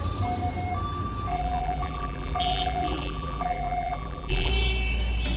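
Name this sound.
vehicle alarm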